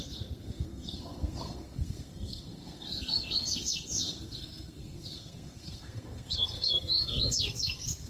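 Caged double-collared seedeaters (coleiros) singing in phrases of rapid, high notes: one burst about three seconds in and another near the end.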